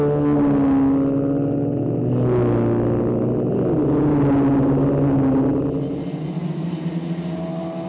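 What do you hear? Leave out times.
Historic single-seater racing cars' engines running hard on track, several cars heard at once with engine notes rising and falling as they accelerate and lift.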